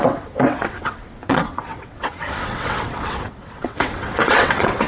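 Cardboard MRE entrée cartons and their ration pouches rustling and scraping as the main courses are handled and slid out: a few short crinkles, then a steady sliding rasp, and a denser rustle about four seconds in.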